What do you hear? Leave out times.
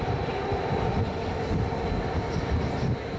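11th-generation ISAP (Athens Metro Line 1) electric train pulling away from a station and gathering speed.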